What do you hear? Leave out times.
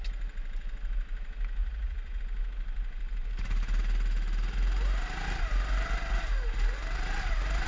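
Drift kart's motor running and revving up and down as it is driven.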